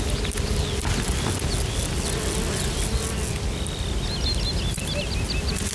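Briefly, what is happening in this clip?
Flying insects buzzing as a steady drone.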